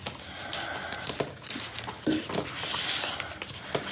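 Heat transfer vinyl being weeded by hand: excess vinyl peeling off the carrier sheet and the scraps crinkling, faint, with a few light ticks and a soft rustle about three seconds in.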